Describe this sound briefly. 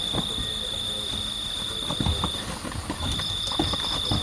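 Crickets trilling at a high, even pitch in long unbroken stretches with short pauses. Over it come irregular knocks and rustling from a person moving about on a woven sleeping mat and rolling it up.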